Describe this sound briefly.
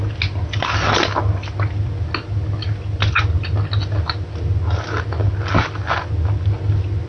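Close mouth sounds of biting into and chewing a mango slice: faint, irregular clicks and smacks throughout, over a low steady hum.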